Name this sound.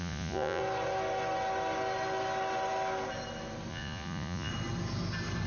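train horn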